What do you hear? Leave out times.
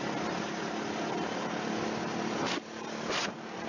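Kart engine running at racing speed, heard from on board through a heavy rush of wind on the microphone, with a few louder gusts of wind noise.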